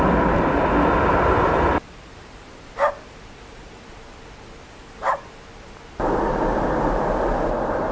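Jet engine noise of an Airbus A310 freighter on its takeoff roll, cut off suddenly. Then a quiet stretch with two short dog barks about two seconds apart. Loud jet noise from another airliner on the runway comes in suddenly near the end.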